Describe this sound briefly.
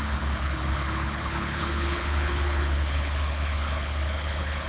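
A motor running with a steady low rumble.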